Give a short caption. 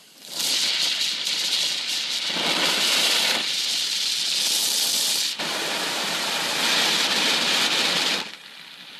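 HHO (oxyhydrogen) torch flame turned up high and burning with a loud rushing hiss.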